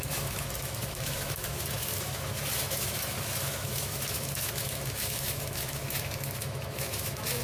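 Pot of water with chicken heating on a gas burner: a steady rumbling noise with fine crackling throughout.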